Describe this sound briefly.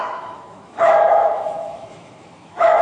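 Great Dane giving long, drawn-out barking calls.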